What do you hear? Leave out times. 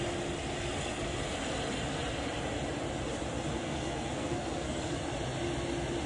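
Jet engines of a Boeing 787 Dreamliner running at taxi power as the airliner taxis past, a steady, continuous jet noise.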